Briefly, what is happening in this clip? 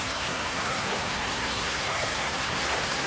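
A steady rushing noise, rain-like.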